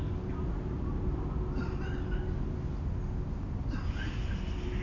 Soundscapes > Nature
Recorded in a densely-forested park during the day, some birds and general park ambience with some people chatting in a background. Recorded with Reynolds 2nd Order Ambisonics microphone, the audio file has 9 tracks, already encoded into B-Format Ambisonics. Can be encoded into binaural format.